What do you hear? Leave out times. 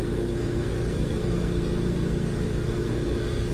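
Ship's diesel engine idling with a steady low hum and rumble.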